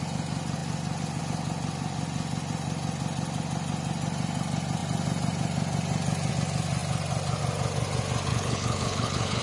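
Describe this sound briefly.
Briggs & Stratton 12.5 hp Twin II cast-iron-bore twin-cylinder engine of a Ford YT 12.5 garden tractor, running steadily with an even, regular beat.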